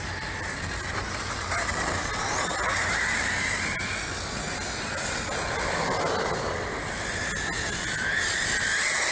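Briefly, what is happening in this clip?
Radio-controlled cars running on brick pavers, their motors whining up and down with the throttle.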